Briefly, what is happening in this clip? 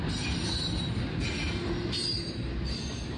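Double-stack intermodal freight cars rolling past close by: a steady, heavy rumble of steel wheels on rail, with repeated short high-pitched wheel squeals over it.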